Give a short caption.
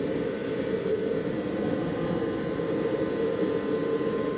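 JetCat P100 model jet turbine in a scale Boeing 777's engine nacelle going through a ground start. After a few clicks and knocks.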